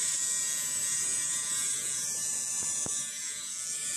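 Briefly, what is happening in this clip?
Small electric horse clippers buzzing steadily and faintly while trimming the whiskers and hair on a horse's muzzle.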